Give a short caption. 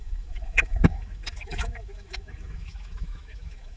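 Wind rumbling on a camera microphone held low over the water, with scattered sharp knocks and clicks and light water splashes as a hooked snook is brought alongside the boat.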